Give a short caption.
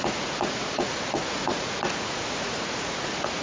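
Small brass pin tumblers being tipped out of an Arrow key-in-knob cylinder plug onto a wooden pin tray: light, sharp metal clicks in small clusters, around a dozen and a half in all, with pauses between the groups.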